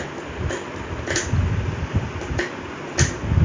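Scissors snipping through a paper pattern pinned onto layered cloth, about five crisp cuts with a pause in the middle, the last near the end the sharpest.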